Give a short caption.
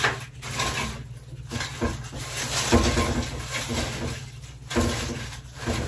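Plastic artificial fern foliage rustling and brushing against a wall as it is handled and hung, in faint, irregular bursts.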